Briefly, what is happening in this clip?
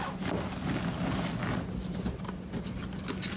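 Gym chalk chunks being crushed and crumbled by hand in a bucket of chalk powder: soft, gritty crunching and crumbling.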